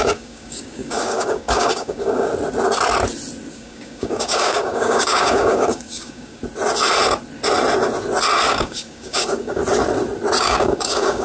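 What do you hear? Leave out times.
Marker pen writing cursive letters on paper: a faint scratching in a run of short strokes with brief pauses between them, and a few light taps.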